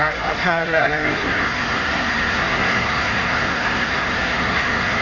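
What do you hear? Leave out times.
Water pouring steadily down the side of an overflowing water tower, mixed with the steady hum of an idling vehicle engine.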